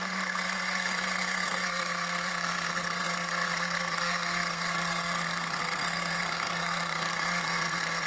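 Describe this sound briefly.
Ansmann Virus 2.0 BigBlock .28 two-stroke nitro engine running steadily on a slightly opened throttle, being run in on a rich mixture.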